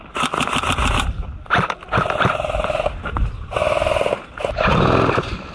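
Footsteps of a player running on sandy dirt, an uneven series of thuds with equipment rattling along.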